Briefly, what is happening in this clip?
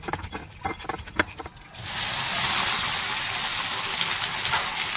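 Breaded chicken katsu cutlet frying in a pan of hot oil.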